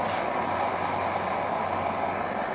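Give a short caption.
Two-torch propane melting furnace burning steadily with a continuous rushing burner noise, its torches throttled back.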